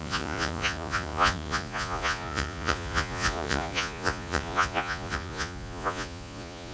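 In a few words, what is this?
knocking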